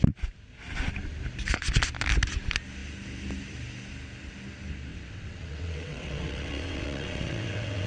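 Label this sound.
boat engine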